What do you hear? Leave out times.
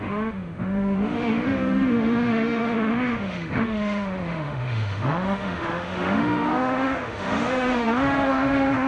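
Rally car engines driven hard on a gravel stage, revving up and dropping back at each gear change.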